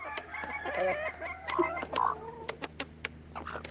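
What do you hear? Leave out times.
Backyard hens clucking and murmuring continuously as they feed, with many sharp taps of beaks pecking feed from a plastic tray.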